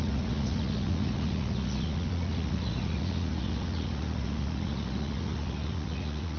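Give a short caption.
Low, steady engine drone of a distant motor vehicle, slowly fading away.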